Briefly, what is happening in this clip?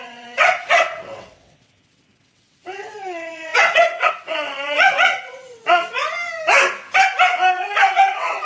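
Two huskies barking and howling at each other.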